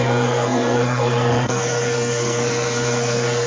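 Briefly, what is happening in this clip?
Metal lathe running with a steady motor-and-gear hum while it turns a motorcycle axle.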